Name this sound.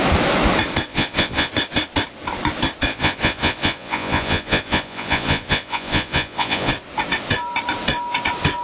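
knocking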